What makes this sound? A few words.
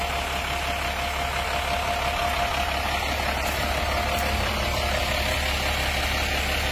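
truck engine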